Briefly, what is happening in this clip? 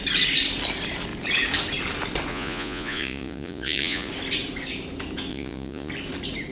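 Plastic bag of birdseed crinkling and rustling in irregular bursts as it is handled, with pet budgerigars chirping in their cages.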